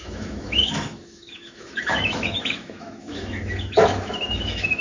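A spoon stirring and scraping crumbly dry bird food in a bowl, in several short bouts, with canaries chirping over it: a few short chirps and a longer wavering call near the end.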